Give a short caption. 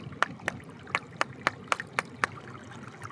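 Shallow stream water trickling steadily over rocks.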